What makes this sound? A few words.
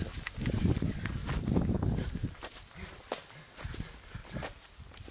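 dog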